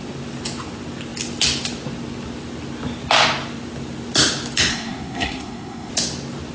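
Cooked seafood shell being cracked and snapped apart by hand: a string of sharp, separate cracks, the loudest three coming about three to five seconds in.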